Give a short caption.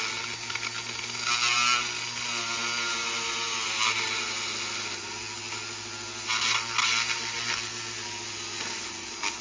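Small hand-held rotary tool running steadily at high speed.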